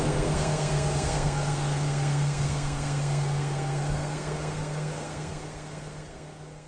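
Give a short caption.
Motorboat engine running with a steady drone.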